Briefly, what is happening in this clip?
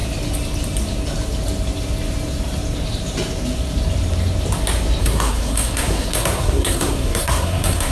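Table tennis rally.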